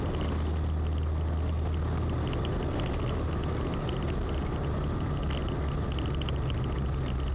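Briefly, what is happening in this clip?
A vehicle's engine running on the move, with a steady rush of wind and tyre noise on the wet road.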